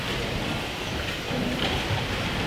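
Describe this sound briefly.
James Kay steam engine running steadily, a continuous churning clatter of its crank, valve gear and moving rods.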